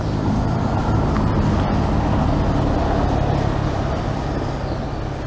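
A motor vehicle passing on the road, its low rumble swelling to a peak about one and a half to two and a half seconds in and then fading away.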